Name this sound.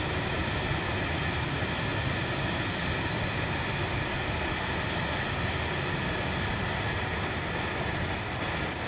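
train wheels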